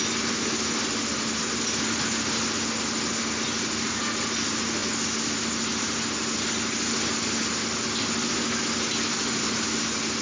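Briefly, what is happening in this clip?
Bottled-water production line running: conveyors and a high-speed sleeve labeling machine give a steady mechanical hum and hiss.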